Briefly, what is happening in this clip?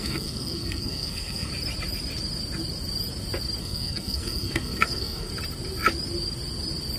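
Insects trilling.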